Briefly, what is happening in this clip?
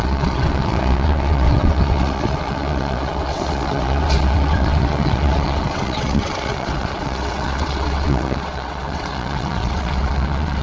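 Mack RD roll-off truck's diesel engine running as the truck pulls away, growing fainter in the last part. A few brief hisses of air, typical of the truck's air brakes, are heard along the way.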